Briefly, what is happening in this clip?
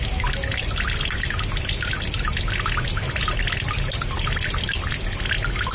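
Water in a small rocky ditch dripping and trickling faintly, in many small irregular drips.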